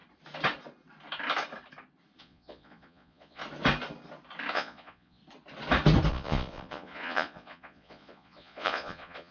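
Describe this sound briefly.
Harley-Davidson Ironhead Sportster's cold V-twin being kick-started over and over.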